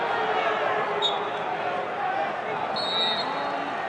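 Arena crowd and coaches shouting over a steady murmur of voices, with a short high chirp about a second in. Near the end a referee's whistle blows briefly to restart the wrestling from the referee's position.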